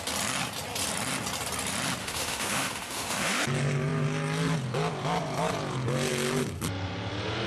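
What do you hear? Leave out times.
Off-road mud trucks and buggies revving hard in a string of short clips, the engine note rising and falling and changing abruptly from one clip to the next.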